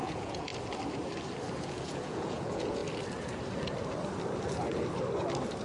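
Footsteps on dry grass with faint, irregular clicks and rattles of a walking Marine's gear, over a steady outdoor rumble.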